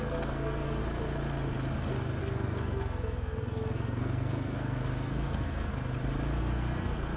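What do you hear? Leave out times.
ATV engine running steadily.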